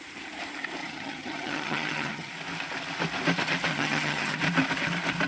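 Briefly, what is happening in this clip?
Live rice-field crabs scrabbling and clattering against the inside of a plastic bucket as they are tipped out into a mesh net bag.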